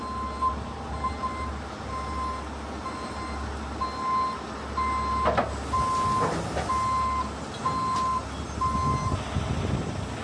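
Heavy rotator tow truck's reverse alarm beeping about once a second over its diesel engine running low as the truck backs up a steep dirt slope; the beeping stops about eight and a half seconds in. A couple of sharp knocks come midway.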